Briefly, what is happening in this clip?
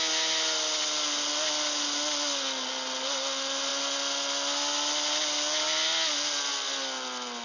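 Honda CBR600RR's inline-four engine pulling hard on track, its pitch climbing and falling with the revs through the corners.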